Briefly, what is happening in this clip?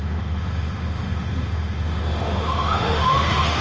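A steady low droning hum with scattered sharp clicks and crackles.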